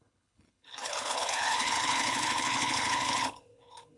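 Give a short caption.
Juki sewing machine stitching a seam at a steady speed.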